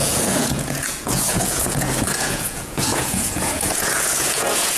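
Cardboard box being unpacked: packing tape slit with a box cutter, and cardboard flaps and packed parts scraping and rustling, with several sharp knocks along the way.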